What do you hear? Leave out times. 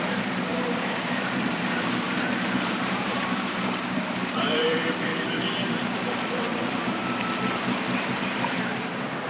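Boat engine running steadily at low speed, with water washing along the hull.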